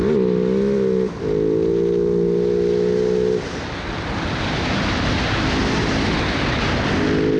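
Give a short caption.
Husaberg dirt bike engine pulling hard in several runs, its pitch climbing and dropping sharply at each gearshift or roll-off of the throttle, over a steady rush of wind noise.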